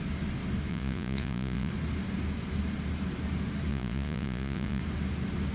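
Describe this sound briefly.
Airliner cabin noise during taxi: the jet engines' steady low hum and rumble, heard from inside the cabin.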